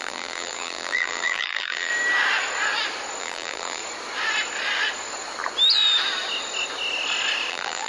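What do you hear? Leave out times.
Rainforest bird chorus: assorted whistles, chirps and gliding calls from several birds, over a steady high-pitched drone.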